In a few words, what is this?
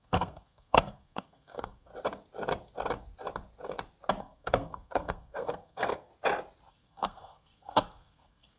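scalpel scraping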